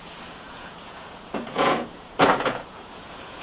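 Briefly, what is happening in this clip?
Ooni Karu stainless steel pizza oven being turned around on a metal worktop: its legs scrape and knock against the table.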